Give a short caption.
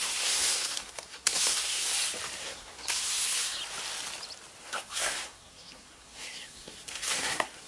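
Long-handled bristle broom sweeping dry, dusty dirt ground.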